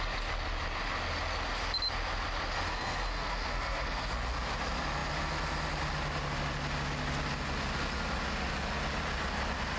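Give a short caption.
Chiltern Railways Class 165 diesel multiple units under power, the underfloor diesel engines running loud and steady as a unit pulls away and passes close by. The engine note steps up and down several times.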